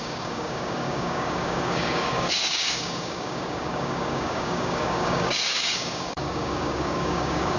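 JKP-650 cold forging machine running, a steady mechanical hum broken three times by a short, sharp hiss about every three seconds.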